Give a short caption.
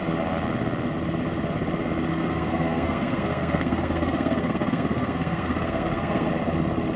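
Sikorsky CH-148 Cyclone helicopter running on the ground with its twin turboshaft engines and main and tail rotors turning: a steady, loud turbine-and-rotor din.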